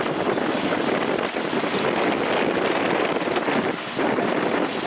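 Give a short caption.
Steady wind buffeting the microphone, over choppy harbour water sloshing against the pontoon.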